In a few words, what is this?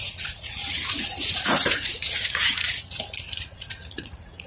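footsteps in leaves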